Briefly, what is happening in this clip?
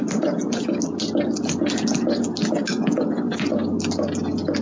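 Two dogs, a golden retriever and a German shepherd, licking and smacking their lips after eating peanut butter.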